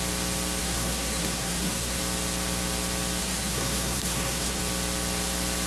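Steady electrical mains hum with hiss from a stage sound system while it is still being connected, with one faint click about four seconds in.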